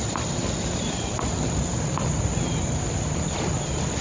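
Near quiet with a faint steady high hiss. Three light, short taps about a second apart: a tennis ball bounced on a hard court before the serve.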